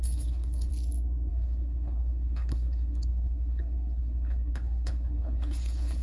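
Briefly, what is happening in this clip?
Plastic Lego bricks clicking and clattering as they are sorted, set down on a wooden floor and pressed together, with a few brief rustles of the paper instruction booklet. A steady low hum runs underneath.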